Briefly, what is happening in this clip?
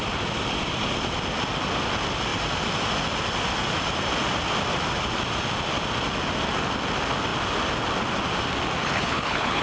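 Helicopter in forward flight heard from a camera mounted on the outside of the fuselage: a loud, steady rush of wind over the microphone mixed with the rotor and engine noise.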